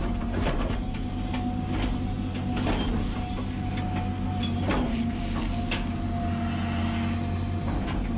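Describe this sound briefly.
Hitachi 350 excavator heard from inside its cab: the diesel engine runs steadily under digging load, with a steady hydraulic whine that comes and goes as the controls are worked, and repeated clunks of the bucket digging and scraping in the trench.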